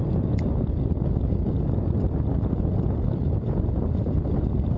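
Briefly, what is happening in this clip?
Steady low rumble of wind buffeting the microphone, mixed with tyre noise on asphalt, from a bicycle riding along at speed.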